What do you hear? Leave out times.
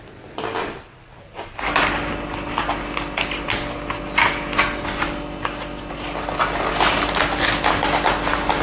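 Irregular clicks, taps and rustles of objects being handled.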